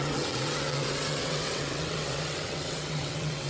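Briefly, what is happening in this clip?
Farm tractor engines at a tractor pull, running hard under load while pulling a weight sled, with a steady engine drone and clouds of black diesel smoke.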